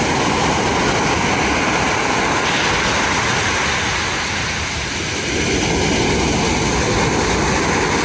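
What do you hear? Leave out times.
Ocean surf breaking on a sandy beach, waves rolling in and washing up the sand in a steady wash that swells and ebbs.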